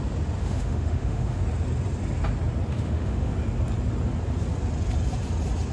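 Steady low rumble of street traffic, with a few faint ticks about halfway through.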